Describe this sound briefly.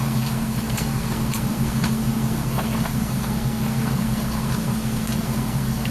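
A person chewing a bite of beef with the mouth closed.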